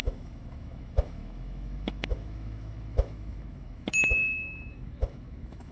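Footsteps on a path, about one step a second, over a low rumble. About two-thirds of the way through, a single steady high whistle lasts just under a second.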